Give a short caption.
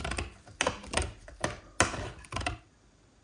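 Scissors cutting through a thin sheet of clear plastic.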